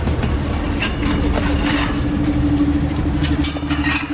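Scuffle of riot police hauling a detainee: shuffling boots, rustling clothing and armour, and knocks of a jostled handheld microphone. A steady hum comes in about a second in.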